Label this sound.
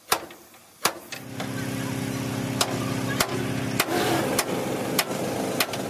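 hammering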